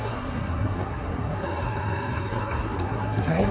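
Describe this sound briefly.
Steady low rumble of engine and road noise inside a moving car's cabin.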